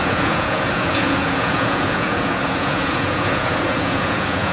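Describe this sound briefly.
Anest Iwata DPSM-90 paint-spraying pump running with the spray gun in use.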